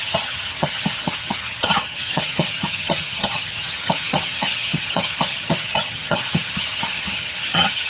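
Flat metal spatula scraping and knocking against a metal kadai, about two to three strikes a second, as minced chicken paste is stirred and fried in hot oil, over a steady sizzle. The stirring stops shortly before the end while the sizzle goes on.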